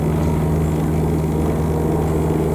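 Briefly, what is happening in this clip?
A steady, low engine drone that holds one pitch without rising or falling.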